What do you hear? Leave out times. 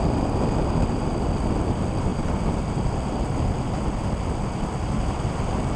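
Wind buffeting the microphone of a camera riding on a moving motorbike, a steady low rush, with the bike's engine whine faintly under it.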